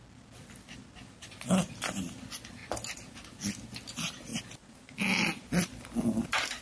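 Pembroke Welsh Corgi puppy making a few short play growls while wrestling and biting a plastic lattice ball toy, with a light click of the toy. The sounds start about one and a half seconds in and the loudest comes about five seconds in.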